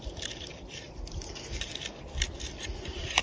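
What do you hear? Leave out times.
Wind rumbling on the microphone, with a few sharp clicks and scrapes scattered through it.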